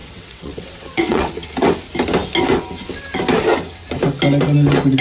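Metal spoon stirring and scraping in a cooking pot, clinking against the side many times, with food frying in it.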